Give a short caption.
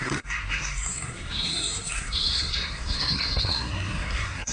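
Small birds chirping and calling.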